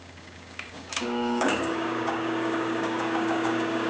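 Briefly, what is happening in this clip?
A few clicks and knocks as a lathe tool is adjusted in its tool post.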